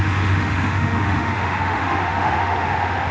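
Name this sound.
road traffic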